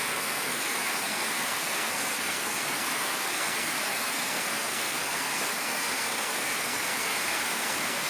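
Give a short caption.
Very heavy rain pouring down steadily, splashing into standing water on the ground and onto leaves and plant pots: a dense, even hiss with no let-up.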